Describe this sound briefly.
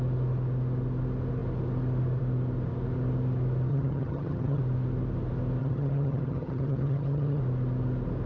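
Twin turbocharged Lycoming six-cylinder engines and propellers of a 1975 Beechcraft B60 Duke running steadily in flight: an even, unbroken drone with a slight slow waver.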